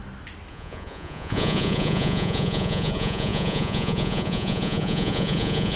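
Two-stroke single-cylinder engine of a Yamaha V75 moped, bored up to 72cc, running at idle just after being started on a freshly fitted piston. It gets louder just under one and a half seconds in, with rapid, even firing, and runs fairly smoothly.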